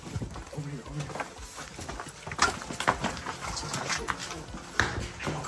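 Several people's hurried footsteps and scuffs, with scattered knocks and rustling as they move quickly into the house.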